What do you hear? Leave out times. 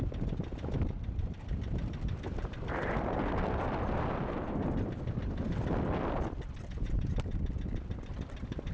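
Vehicle driving slowly over a rough, stony mountain track, heard from inside: a low engine and tyre rumble with constant jolts and knocks from the rocks.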